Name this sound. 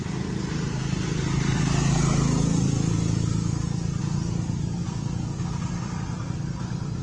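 vehicle engine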